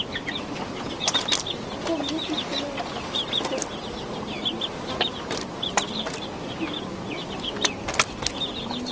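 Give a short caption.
Domestic chickens clucking.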